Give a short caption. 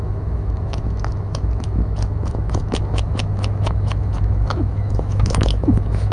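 A cat biting and clawing at a hard plastic gacha capsule: a quick run of sharp clicks and scrapes.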